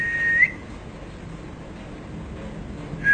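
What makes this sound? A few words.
whistle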